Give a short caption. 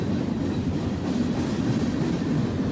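Union Pacific freight train's cars rolling past close by, a steady rumble with repeated clacks from the wheels.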